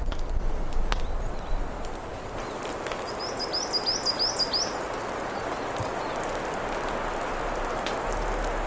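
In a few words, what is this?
rain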